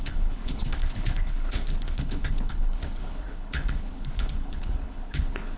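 Typing on a computer keyboard: a quick, uneven run of key clicks as a line of code is typed, with a few sharper keystrokes among them.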